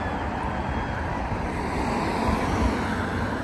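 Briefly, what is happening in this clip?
Vehicle noise.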